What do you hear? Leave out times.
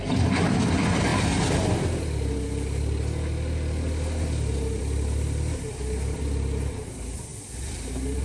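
Compact wheel loader's engine running and revving.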